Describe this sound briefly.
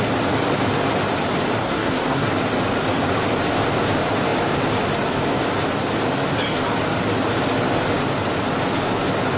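Plastic extruder with a die-face pelletizer running: a loud, steady, even machine noise that does not change.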